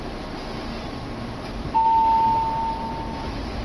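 A steady high-pitched beep sounds about two seconds in and holds for about a second and a half, over a constant background hum and hiss.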